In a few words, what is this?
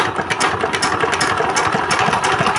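diesel engine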